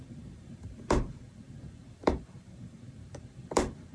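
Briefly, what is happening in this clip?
Punch needle punching in and out of tightly stretched fabric.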